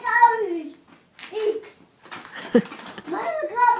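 A small child's voice making short, high-pitched wordless sounds: one longer call falling in pitch in the first second, then several brief ones, with more calls near the end.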